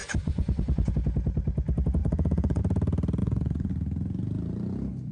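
Royal Enfield Hunter 350's single-cylinder engine thumping through a stainless-steel Roar aftermarket exhaust. It gives a loud, even run of exhaust beats that quicken through the middle, then fade away near the end as the bike moves off.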